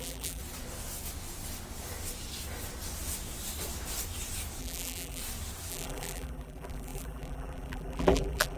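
Fingers working through damp hair, a faint rustling rub. Near the end comes a knock and then a short hiss, like one spritz of a spray bottle.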